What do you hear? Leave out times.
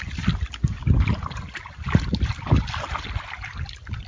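Hands sloshing and splashing through shallow muddy water while groping in the mud, in irregular, uneven splashes.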